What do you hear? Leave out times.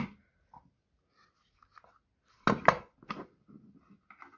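Plastic housing of an Opel Corsa D door lock unit being levered apart with screwdrivers.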